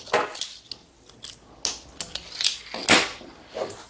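Small handling sounds on a workbench: a marker pen is set down and a metal crimping die is picked up. There are a few sharp clicks and light knocks, the loudest about three seconds in.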